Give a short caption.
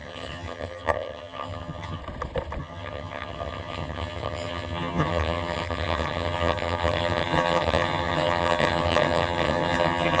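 Mountain bike rolling downhill on a gravel and grass track: wind rushing over the GoPro's microphone with the tyres rumbling and the bike rattling over stones.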